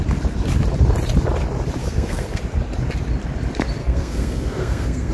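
Wind rumbling on the microphone outdoors, with a few faint footsteps on tarmac.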